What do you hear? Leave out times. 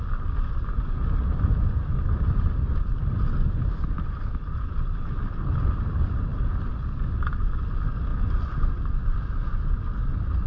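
Mountain bike rolling fast down a dirt singletrack: wind buffeting the microphone and tyre rumble, with a steady high hum and a few sharp clicks and rattles from the bike over bumps.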